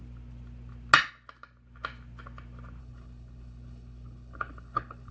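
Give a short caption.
Small metallic clicks and scraping of snap-ring pliers working a tight retaining clip off the back of a brass Yale lock cylinder, over a steady low hum.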